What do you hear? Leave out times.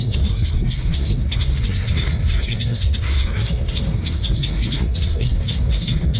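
Insect chorus: a steady high-pitched trill with a fast, even run of chirps beneath it.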